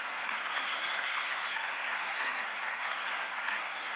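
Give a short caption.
Large audience applauding.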